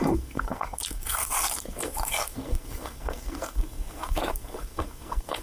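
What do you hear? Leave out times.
Close-miked crunchy bites and chewing of fried sweet-rice doughnuts: quick runs of crackles.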